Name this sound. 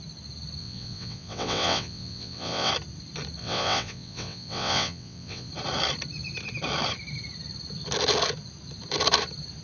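chainsaw file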